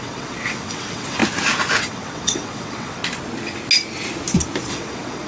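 Metal utensils clinking against cookware a few times, the sharpest clink about four seconds in, with light rustling about one and a half seconds in.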